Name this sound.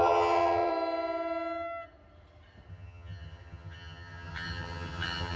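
train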